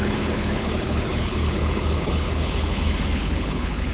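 Kirloskar 30 kVA diesel generator set running steadily inside its soundproof canopy: an even, low engine hum.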